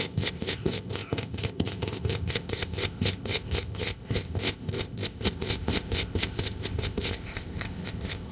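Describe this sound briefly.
Stiff brush scrubbing grime and tarnish off an ornate silver tobacco pipe.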